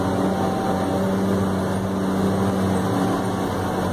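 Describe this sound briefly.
New Holland RG140B motor grader's engine running as the machine moves, heard from inside the cab.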